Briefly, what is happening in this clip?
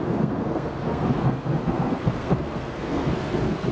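Loud, irregular rumbling noise throughout.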